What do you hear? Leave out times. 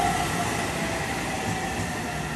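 JR Central 313 series electric train pulling into the station and slowing: wheels rumbling on the rails under the whine of the electric drive, which falls steadily in pitch as the train brakes. It is loudest as the cars pass close by and fades as the train draws away down the platform.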